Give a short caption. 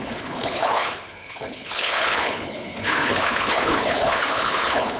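Small electric underwater thruster churning water in a stainless steel kitchen sink.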